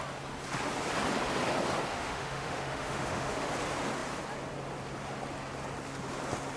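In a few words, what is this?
surf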